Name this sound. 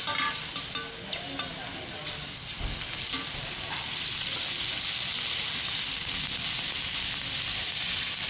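frying food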